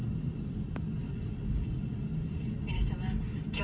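Steady low rumble of a jetliner's cabin while the plane taxis on the ground after landing, with a single sharp click about a second in. A cabin announcement voice starts near the end.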